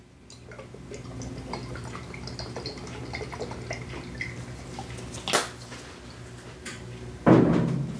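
Worcestershire sauce shaken in dashes from its bottle onto ground beef in a bowl: small drips and taps. A sharp click comes a little before five and a half seconds in, and a louder bump near the end.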